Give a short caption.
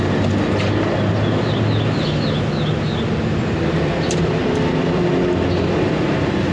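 A bird chirping.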